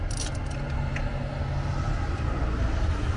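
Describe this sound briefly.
A few sharp metal clicks from a wrench working a bolt loose on the engine.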